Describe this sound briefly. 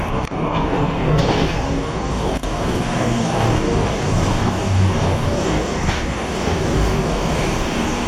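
Inside a Volvo B12M articulated bus on the move: the diesel engine drones under a steady rumble of rattles and creaks from the body and articulation joint.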